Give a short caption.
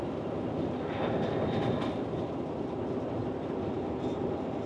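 Steady cab noise of a semi truck cruising at highway speed: the diesel engine running, with road and tyre noise.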